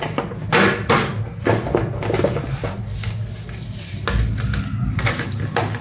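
Product packaging being handled and opened by hand: scattered clicks, knocks and rustles, the sharpest about half a second in.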